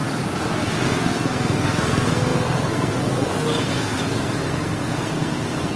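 Steady outdoor background noise, even throughout, with a short faint high note about three and a half seconds in.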